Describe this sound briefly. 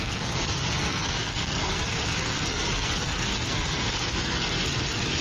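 Water of Stainforth Force on the River Ribble rushing steadily over limestone ledges and through rapids, a continuous unbroken wash of sound.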